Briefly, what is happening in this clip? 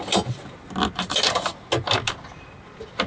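Metal grid storage panel being fitted and fastened inside a vehicle: a string of sharp clicks, taps and light metallic rattles from the panel.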